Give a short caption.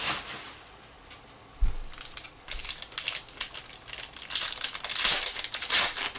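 Crinkling and crackling of packaging as a 2019-20 Panini Prizm basketball card box is opened and its foil packs are handled, ending with a pack wrapper being torn open. The crackles come in irregular clusters.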